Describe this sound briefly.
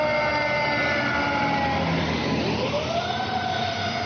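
Fire apparatus siren on an approaching 2018 Pierce Arrow XT ladder tower.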